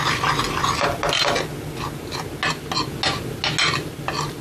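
Metal spoon stirring dry cocoa powder and powdered sugar in a glass bowl: a gritty scraping with irregular sharp clinks of the spoon against the glass.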